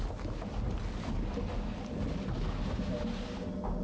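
Wind-driven millstones of a post windmill running, with grain feeding into them: a steady low rumble.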